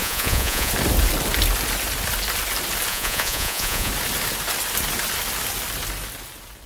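Steady rain-like hiss with a low rumble underneath, fading away over the last second.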